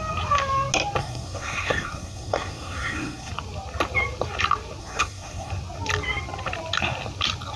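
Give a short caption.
Close-miked chewing and wet mouth sounds of aloo paratha dipped in yogurt being eaten, with many sharp little clicks.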